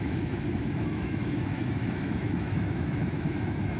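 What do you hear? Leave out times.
Freight train of flatcars and tank cars rolling past at an even pace: a continuous low rumble of steel wheels on the rails.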